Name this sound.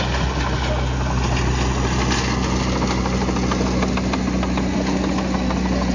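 bulldozer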